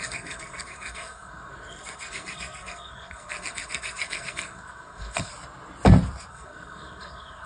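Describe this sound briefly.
Hands kneading and rubbing crumbly paneer dough against a stainless steel bowl, in two runs of quick, even rubbing strokes.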